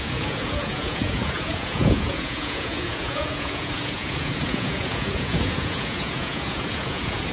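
Heavy rain pouring down in a strong wind storm, a dense steady hiss with gusts buffeting the microphone. A brief low thump comes about two seconds in.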